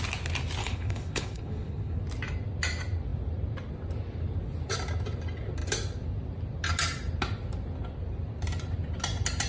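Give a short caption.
Irregular light metallic clicks and taps of an Allen key working the corner screws of a small metal box, over a steady low hum.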